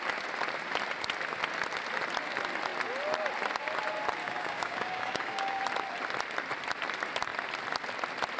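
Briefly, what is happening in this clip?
Large theatre audience clapping in a long, steady ovation, with a few scattered voices calling out over the clapping.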